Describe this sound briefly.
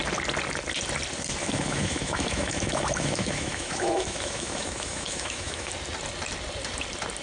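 Flour tortilla frying in shallow hot oil in a skillet.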